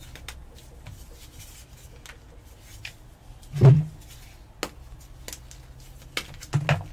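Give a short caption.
White chalk blocks crushed and crumbled by gloved hands over a bowl of water, giving a steady crackle of breaking chalk and crumbs pattering into the water.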